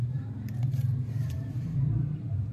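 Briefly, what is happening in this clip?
Paper wrapper crinkling and tearing as it is peeled off a lollipop, in short crackles.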